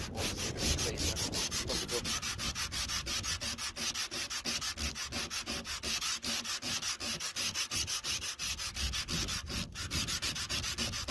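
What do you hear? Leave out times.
Hand-sanding rust off the steel rear quarter panel of a Ford Cortina Mk4 with a small piece of sandpaper: rapid back-and-forth rubbing strokes.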